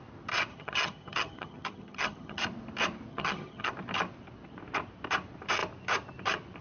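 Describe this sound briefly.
Hand ratchet with socket clicking stroke after stroke as a bolt on the engine's top cover is turned out.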